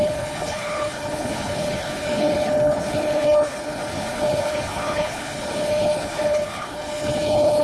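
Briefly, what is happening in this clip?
CNC wood router carving a wooden panel: a steady high whine from the spindle over a haze of cutting noise, with shorter tones coming and going over it.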